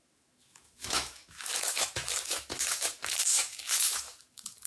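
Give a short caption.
Clear slime, coloured with red and violet eyeshadow, being squished and kneaded by hands, crackling and popping.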